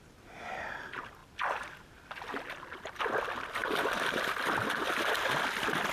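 A hooked cutthroat trout thrashing at the water's surface, splashing. It starts with a single splash about one and a half seconds in and becomes a loud, continuous run of splashing over the last three seconds.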